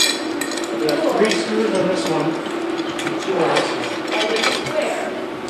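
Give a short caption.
Scattered light metallic clinks and taps of aluminium 80/20 extrusion bars, gusset plates and fasteners being handled and fitted together, over a steady low hum.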